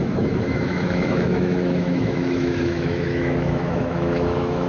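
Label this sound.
motor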